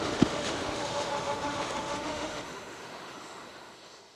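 Motor and gear drivetrain of a 1/10-scale Traxxas TRX-4 RC crawler with a Hobbywing AXE brushless motor, whining steadily under a light crawl, with a sharp click about half a second in. The sound fades away over the second half.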